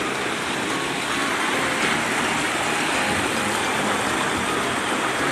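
Steady rushing of a rocky stream, water running over stones.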